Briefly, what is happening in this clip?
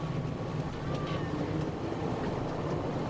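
Cockpit noise of a Cessna Citation Encore's twin Pratt & Whitney Canada PW535 turbofans and wheels during the landing rollout: a steady rumble with a faint whine that falls in pitch as the jet slows.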